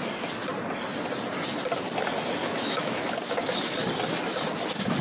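Light, irregular clicks and rustling over a steady outdoor hiss: footsteps and handling noise from a phone carried by someone walking.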